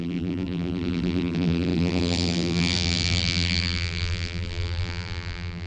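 Boeing 747 jet engines running as the airliner taxis close by: a deep rumble with a high whine that swells to a peak about two and a half seconds in and then eases off.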